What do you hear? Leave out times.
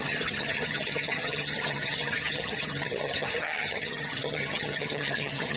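Steady rush of running water at a koi pond.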